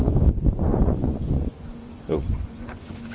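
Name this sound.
wind noise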